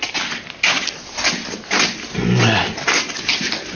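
Footsteps crunching on the grit-covered concrete floor of a tunnel, about two a second. Just past halfway, a man makes a short low sound that falls in pitch, the loudest thing here.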